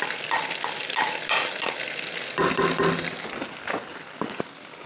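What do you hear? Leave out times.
Meatballs frying with garlic in hot oil in a clay tajine, sizzling with irregular sharp crackles and pops as the oil spits.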